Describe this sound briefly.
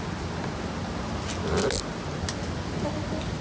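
Hens clucking softly a few times while feeding.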